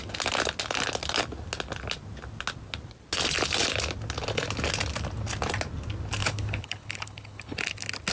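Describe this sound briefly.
Plastic food packaging crinkling as it is handled, in irregular crackles with a couple of short pauses.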